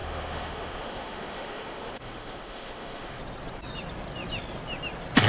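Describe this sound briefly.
Crickets chirping in a steady pulsing rhythm over a hiss of field ambience, with a few small high chirps, used as the comic 'waiting' sound.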